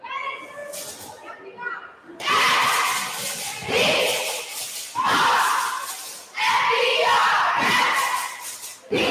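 A cheerleading squad shouting a cheer in unison, in loud chanted phrases about a second each, echoing in a school gymnasium. The group shouting comes in about two and a half seconds in, after a few quieter spoken words.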